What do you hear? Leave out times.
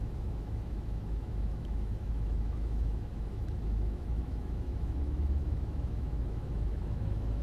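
Steady low rumble of a car moving in traffic, heard from inside the cabin.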